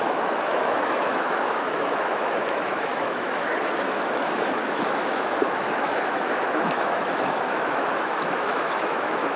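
Steady rush of open water lapping, mixed with wind noise, with one brief click about five seconds in.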